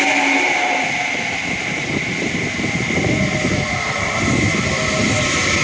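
Seibu 30000 series electric train under way, heard from inside the car: a steady whine from its Hitachi IGBT-VVVF inverter and traction motors over the rumble of the wheels on the track.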